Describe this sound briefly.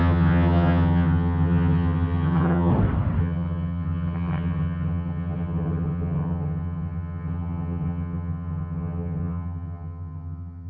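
Formation flypast of an Avro Lancaster with a Tornado GR4 and an F-35 Lightning: the mixed drone of the Lancaster's four piston engines and the jets' engines.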